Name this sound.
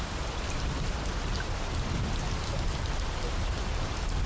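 rain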